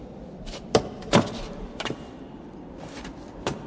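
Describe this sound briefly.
Slow, uneven footsteps and scuffs of a man staggering down stone stairs: sharp knocks at irregular intervals, some in quick pairs, over a faint steady hiss.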